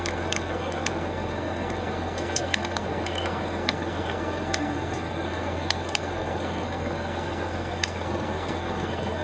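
A fire engine's diesel running steadily with an even hum, over which come scattered sharp crackles and pops from a furnished room burning fully, and a few short high beeps.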